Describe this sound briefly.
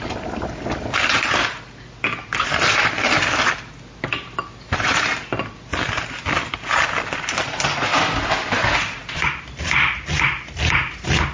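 A chef's knife slicing an onion on a wooden cutting board.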